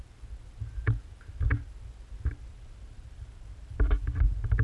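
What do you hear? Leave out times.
Low rumbling noise on the microphone with irregular knocks, taps and scuffs from corgi puppies moving against the wooden floor right by the camera.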